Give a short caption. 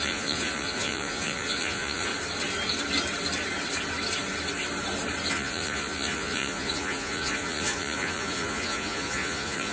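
CNC lathe cutting the face of a spinning metal disc under a flood coolant jet: a steady hiss and splash of coolant over faint steady machine tones, with scattered sharp ticks of chips coming off the cut.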